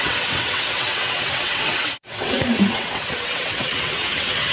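Steady hiss, cut off briefly a little past two seconds in.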